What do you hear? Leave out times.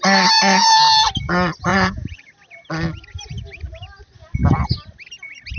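Domestic white geese honking: short calls in clusters of two to four.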